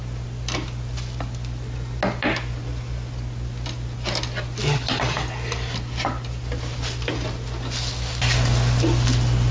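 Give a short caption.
Scattered clinks and knocks of hard materials being handled as a flat board is set onto a stone support block under a cast-iron printing press.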